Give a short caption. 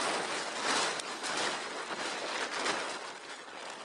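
Plastic tarp crinkling and rustling right against the microphone.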